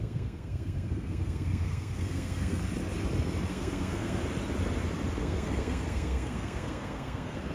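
Wind buffeting the microphone during a bicycle ride: a low, uneven rumble.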